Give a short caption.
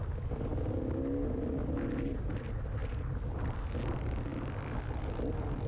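KTM 300 XC-W two-stroke dirt bike engine running under a working throttle while riding a trail.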